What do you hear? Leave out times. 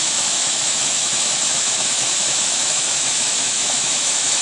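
A thin waterfall splashing into a shallow rock pool: a steady, unbroken rush of falling water.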